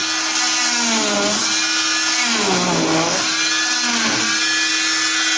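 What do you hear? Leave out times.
Oscillating cast saw with a vacuum hose attached, running with a steady whine while it cuts through an arm cast.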